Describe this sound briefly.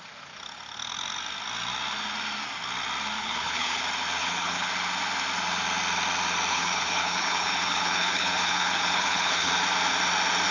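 Kubota L5018 tractor's four-cylinder diesel engine running steadily under load while pulling a rotary tiller through the soil.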